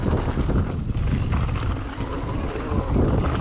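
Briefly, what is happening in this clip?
Wind buffeting the microphone, mixed with tyre and bike noise from a mountain e-bike riding a trail.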